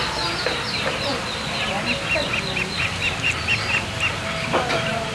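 Birds chirping in the background, with a quick run of about ten high chirps a couple of seconds in. Two soft knocks, one early and one near the end.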